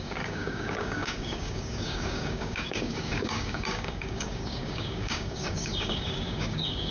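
Irregular sharp metallic clicks and clinks, about a dozen in a few seconds. They come as a motorcycle's front brake caliper is slid over the disc and its zinc-plated mounting bolts are fitted by hand.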